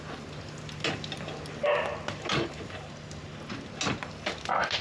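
Metal stove doors being shut and latched: a series of sharp clicks and knocks, some with a short metallic ring.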